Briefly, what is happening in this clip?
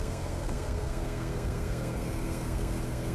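Harley-Davidson Pan America Special's liquid-cooled Revolution Max V-twin through its stock muffler, heard on board while riding. The revs climb and drop back again and again as the rider accelerates and shifts through the gears.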